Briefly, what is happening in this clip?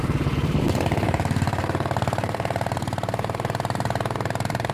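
Royal Enfield Bullet 350's single-cylinder engine running steadily on the move, an even beat of exhaust pulses, while riding a rough gravel road.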